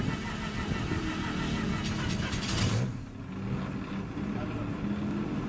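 Pro Formula Mazda race car's rotary engine idling unevenly, its low drone wavering in pitch.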